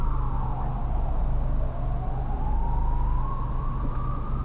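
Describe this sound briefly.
An emergency vehicle siren wailing.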